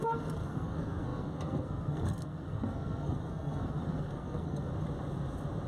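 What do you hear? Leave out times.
Car driving slowly on a village road, heard from inside the cabin: a steady low hum of engine and tyre noise.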